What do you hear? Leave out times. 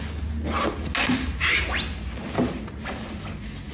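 A padded stroller footmuff with a waterproof nylon shell being handled: irregular rustles and swishes of the quilted fabric as it is lifted and flapped, with a zip being worked.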